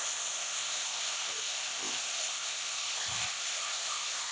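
Steady hiss from a stovetop pot of mutton cooking over a lit flame, its water boiled off.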